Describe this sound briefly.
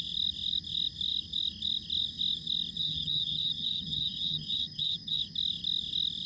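Chorus of night insects chirping, a high pulsed sound in an even, unbroken rhythm, over a faint low hum.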